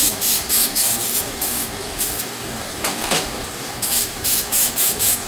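Aerosol coconut oil cooking spray hissing in quick short bursts as it coats an empty crock pot insert: one run of bursts, a brief knock about three seconds in, then a second run of bursts.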